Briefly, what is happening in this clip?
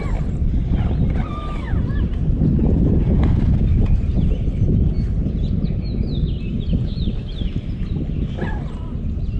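Wind buffeting the microphone, a rough low rumble that swells and fades.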